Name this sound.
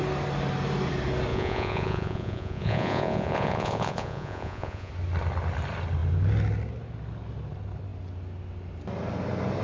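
car engine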